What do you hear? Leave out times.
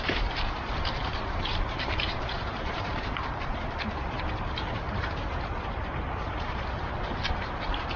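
A dog's paws rustling and crunching through dry fallen leaves as it walks, heard up close from a camera strapped to the dog, with many small crackles and a steady low rumble on the microphone.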